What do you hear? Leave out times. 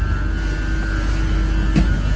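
Steady low rumble and hum inside a Trenord regional train carriage.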